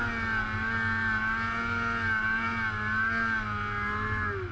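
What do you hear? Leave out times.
Snowmobile engine running at high revs as the sled ploughs through deep powder, its pitch wavering slightly with the throttle.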